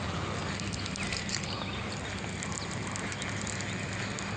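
Light rain just starting: faint, irregular raindrop ticks over a quiet pond-side background.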